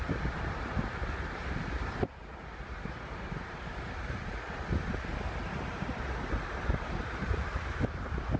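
Car travelling at road speed, heard from inside: steady tyre and road rumble with wind noise on the microphone. The level drops suddenly about two seconds in, then the same rumble carries on.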